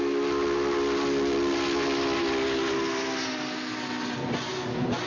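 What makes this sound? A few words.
steam whistle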